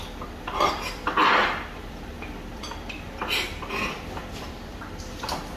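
A few scattered clinks and knocks of dishes and utensils being handled on a kitchen counter, the loudest about one and a half seconds in.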